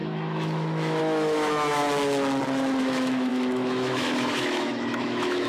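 Pitts Special aerobatic biplane's piston engine and propeller running at display power as it flies past, its note dropping steadily in pitch through the middle of the pass.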